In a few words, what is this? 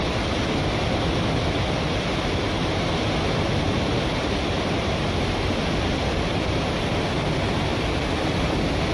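waterfall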